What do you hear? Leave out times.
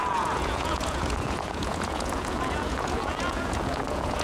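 Players and spectators shouting at intervals during a football match, over a steady outdoor rumble, with a few short sharp knocks.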